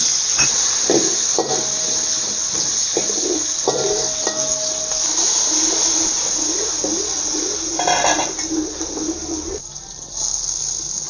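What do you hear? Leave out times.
Hot oil sizzling loudly in a steel wok as curry ingredients and liquid are poured in, with a metal spoon scraping and clinking against the wok as it is stirred.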